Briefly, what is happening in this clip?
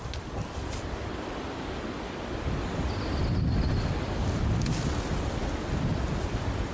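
Rustling and handling noise from setting up a tarp.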